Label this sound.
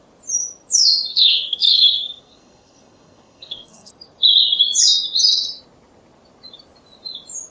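bird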